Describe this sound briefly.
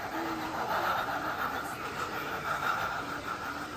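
A motorised LEGO train running: a whirring motor and gears with wheels clicking over plastic track and switches.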